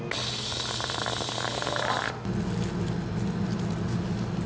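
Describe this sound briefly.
Whipped cream dispenser spraying cream onto a drink: a click.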